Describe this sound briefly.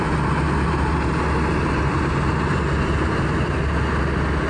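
A New Hira self-propelled combine harvester running while it harvests: its engine and threshing machinery make a loud, steady drone that slowly grows fainter.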